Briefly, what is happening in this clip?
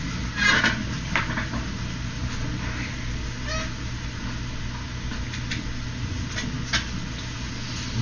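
Steady low rumble of room noise, with scattered soft clicks of typing on a computer keyboard.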